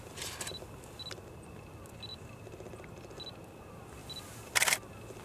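A camera shutter firing a rapid burst of frames about four and a half seconds in, with a softer burst near the start. In between, a short high beep sounds about five times at uneven intervals.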